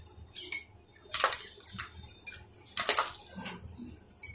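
Ice cubes dropped from a steel spoon into glasses of lemon drink: a series of light clinks of ice and spoon against glass, with small splashes.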